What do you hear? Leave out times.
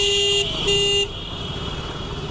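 KTM RC 200's single-cylinder engine running at low speed in street traffic.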